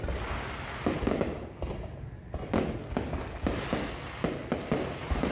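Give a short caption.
Fireworks display going off.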